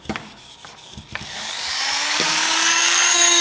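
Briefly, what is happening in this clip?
Small handheld rotary tool with a felt polishing wheel buffing metal compass parts with polishing paste. After a few light knocks, the motor spins up with a rising whine and runs steadily.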